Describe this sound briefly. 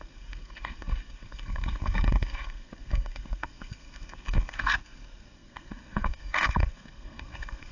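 A steel hardtail mountain bike, a GT Peace 9'r, riding over rocky dirt singletrack. The frame and parts rattle and clunk as the tyres crunch over stones.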